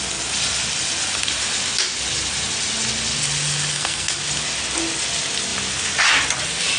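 Fish sizzling over a charcoal brazier: a steady frying hiss with a few sharp crackles, and a short louder burst of hiss near the end.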